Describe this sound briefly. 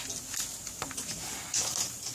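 Light clicks and taps of plastic spring clamps and a smartphone being handled on a tabletop.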